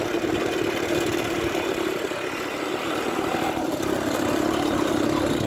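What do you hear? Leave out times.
Motorcycle engine running as the bike is ridden along at a steady pace.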